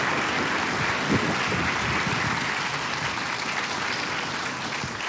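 Studio audience applauding, the clapping slowly dying down toward the end.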